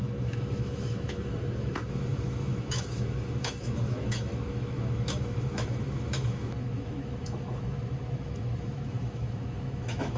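Metal spatulas clacking and scraping on a steel teppan griddle as an okonomiyaki is worked. The clacks come in a run of about seven sharp strikes between two and six and a half seconds in, with a couple more near the end, over a steady low hum.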